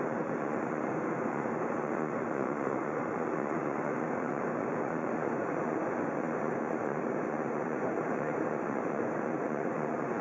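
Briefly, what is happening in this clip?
Steady cabin noise of an Airbus A320 in flight, heard inside the cabin from a window seat over the wing: the jet engines and rushing air make an even, unbroken rush with a faint low hum underneath.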